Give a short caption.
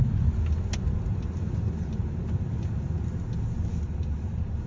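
Steady low rumble of a moving car heard from inside the cabin: engine and road noise.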